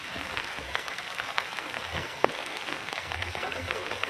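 Heavy rain falling steadily as an even hiss, with scattered sharper drips, one louder tick about two and a half seconds in.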